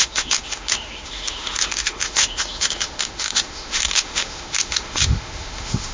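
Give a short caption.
Hand-twisted salt grinder grinding salt onto fish fillets.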